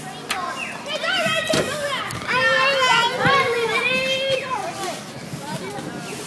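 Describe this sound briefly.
Children playing.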